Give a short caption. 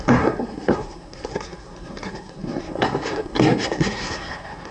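Cardboard box of 2020 Leaf Valiant baseball cards being handled and opened by hand: a seal peeled, the inner box slid from its sleeve and the lid lifted, heard as scattered short scrapes and taps.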